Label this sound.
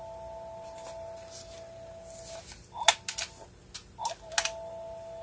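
cassette player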